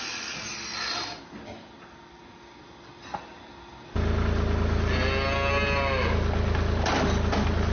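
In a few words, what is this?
calf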